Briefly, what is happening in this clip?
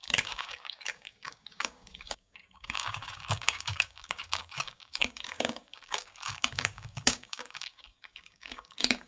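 Two kittens chewing dry kibble: loud, crisp crunching and clicking that comes in bouts with short pauses between.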